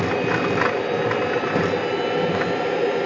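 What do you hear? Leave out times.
Jet aircraft's engine running with a steady rushing noise and a faint high whine, heard from inside the cockpit as the jet rolls out on the runway after landing.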